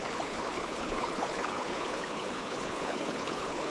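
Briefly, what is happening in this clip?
Shallow, rocky stream rushing steadily over a riffle.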